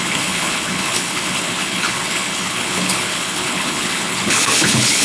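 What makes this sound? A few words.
frying oil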